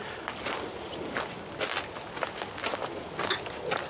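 Footsteps of a person walking on a path of dry grass and leaf litter: uneven crunching steps, the loudest about two seconds in.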